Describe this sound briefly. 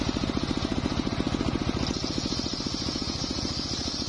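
Home-built circular sawmill ripping a large sengon (albizia) beam lengthwise: the big blade runs steadily through the wood. The sound switches abruptly a few times between a heavier low drone and a higher hissing whine.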